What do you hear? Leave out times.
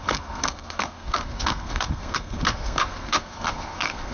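Horse's hooves striking a paved driveway as it is led on a lead rope.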